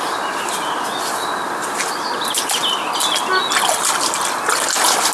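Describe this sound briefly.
Small birds chirping and calling over a steady background hiss.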